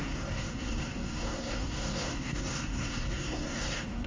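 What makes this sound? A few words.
whiteboard eraser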